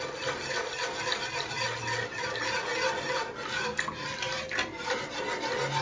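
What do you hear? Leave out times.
Wire whisk scraping and stirring steadily around a nonstick pan, whisking chicken broth into a flour roux as it is poured in.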